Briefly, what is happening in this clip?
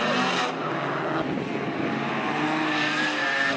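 Nissan S13 drift cars in tandem: engines revving up and falling away, with tyres squealing and skidding.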